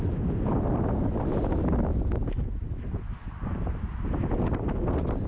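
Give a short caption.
Wind blowing across the microphone: a loud, rough rumble that rises and falls with the gusts.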